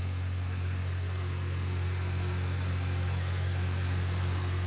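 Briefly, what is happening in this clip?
MAXIA MX-LI10T industrial immersion vegetable washer running: a loud, steady low motor hum with water churning beneath it.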